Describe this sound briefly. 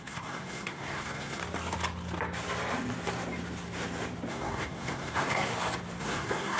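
Cardboard shipping box being opened and a rifle barrel assembly lifted out of its foam wrap: handling noise of cardboard and foam packing sheet in irregular bursts.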